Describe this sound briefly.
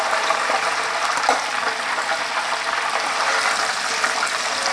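Hot oil sizzling steadily in a cast-iron pot during the deep-frying of chicken.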